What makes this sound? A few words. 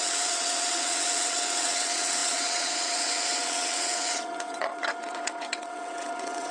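heat gun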